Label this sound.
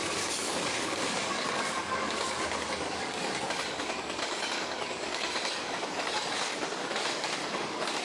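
freight train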